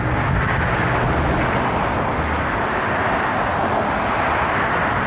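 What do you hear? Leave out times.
Road traffic in a suburban neighbourhood: cars passing, their noise swelling and fading several times.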